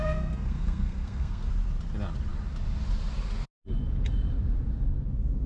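Steady low engine and road rumble heard from inside a moving car's cabin, with a short horn toot just after the start. The sound drops out completely for a moment just before three and a half seconds in, then the rumble carries on.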